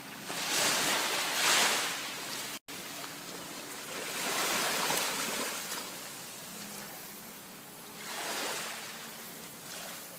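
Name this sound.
waves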